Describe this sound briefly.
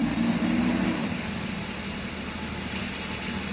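Garbage truck engine running steadily at low speed while rolling through a wheel wash, over the hiss of water jets spraying its wheels and undercarriage.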